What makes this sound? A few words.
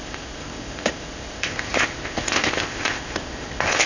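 plastic bag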